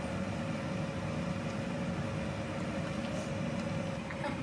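Steady low background hum with a faint constant tone, like a fan or appliance running, and a few light clicks near the end.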